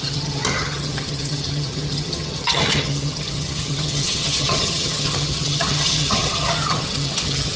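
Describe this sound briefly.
Food sizzling in a frying pan while being stirred, with scrapes and knocks of a utensil against the pan.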